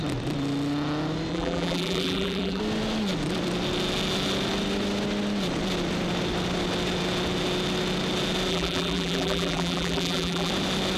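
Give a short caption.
Kawasaki Ninja 1000 motorcycle's inline-four engine accelerating through the gears.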